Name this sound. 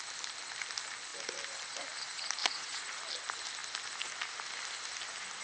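frying oil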